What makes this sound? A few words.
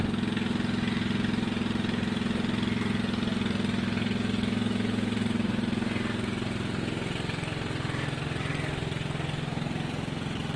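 engine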